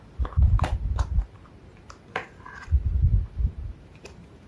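Hands handling the cardboard parts of a phone's retail box and its paper inserts: faint scattered clicks and taps, with two brief clusters of soft low thumps.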